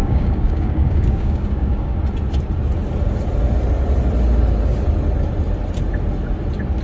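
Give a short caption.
A car driving on city roads: a steady low rumble of engine and tyre noise.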